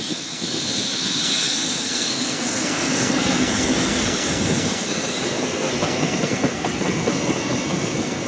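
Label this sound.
freight train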